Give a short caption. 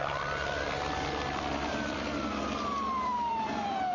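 A siren wailing.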